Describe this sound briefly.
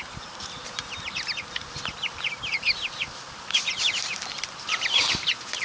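A flock of young Cornish Cross meat chickens peeping.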